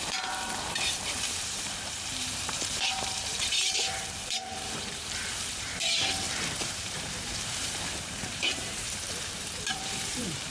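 A long steel spatula scrapes and clinks against a large iron kadai, stirring scrambled egg and vegetables frying in hot oil, over a steady sizzle. The strokes are irregular, every second or two, and a few are sharp metal clinks that ring briefly.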